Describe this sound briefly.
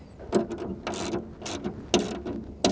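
Hand ratchet clicking, mixed with metal knocks from the tailgate latch hardware. It comes in two runs of irregular clicks.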